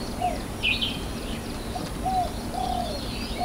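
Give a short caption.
Birds calling and chattering throughout, with many short high chirps and trills.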